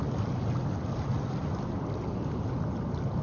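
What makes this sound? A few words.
jet airliner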